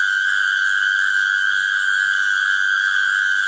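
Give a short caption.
Chorus of night insects.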